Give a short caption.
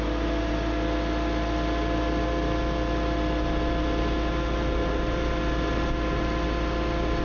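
Caterpillar C7 diesel engine of a Ford F750 bucket truck running, with the hydraulic system working the Hi-Ranger TCX-55 boom: a steady whine made of several pitches.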